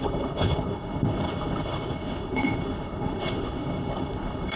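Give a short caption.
Metal fork clinking and scraping against a glass bowl of noodles: scattered light clinks.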